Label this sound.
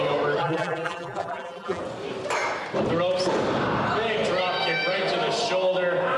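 body slam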